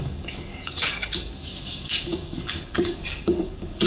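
Tarot cards being picked up off a table and stacked into a pile: about half a dozen faint, short clicks and taps of card against card and tabletop, the loudest near the end.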